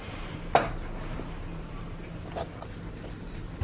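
A sharp knock a little under a second in, then a couple of softer taps: kitchen utensils and silicone cupcake moulds being handled around a steel mixing bowl.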